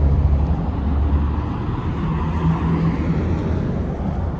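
Road traffic: cars running past on a four-way street, a steady hum of tyres and engines with a low rumble.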